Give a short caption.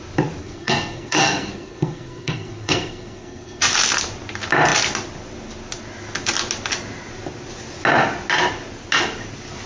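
Kitchen knife chopping a bar of dark chocolate on a wooden chopping board.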